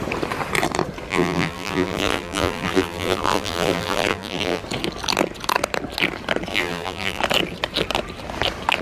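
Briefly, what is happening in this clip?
Close-up nibbling and mouthing of goats at the camera.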